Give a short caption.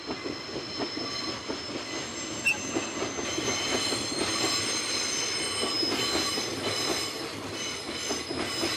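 Container freight train of flat wagons rolling past on a curve behind a DD16 diesel locomotive. A continuous rumble runs under repeated clicks of wheels over rail joints.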